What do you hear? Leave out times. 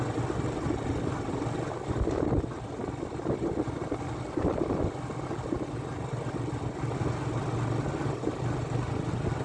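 Small motorcycle engine running while riding, heard from on the bike.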